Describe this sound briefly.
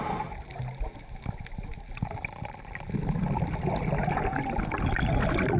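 Scuba regulator exhaust bubbles heard underwater.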